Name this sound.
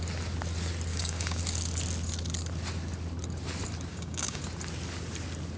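engine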